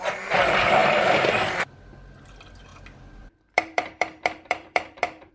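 Hand-held stick blender running in a pot of thick leek soup for about two seconds, a loud churning whir, then stopping. Later comes a quick run of about eight sharp knocks on the cooking pot, a little over five a second.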